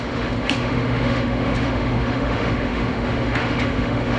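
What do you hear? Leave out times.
A steady low hum throughout.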